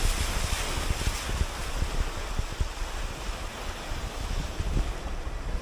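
Small sea waves breaking and washing up the shore, with wind buffeting the microphone in a low, uneven rumble.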